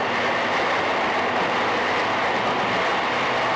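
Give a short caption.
JR East E531-series EMU heard from inside a car on the move, with a steady running rumble. Several motor and gear whine tones climb slowly in pitch as the train gathers speed.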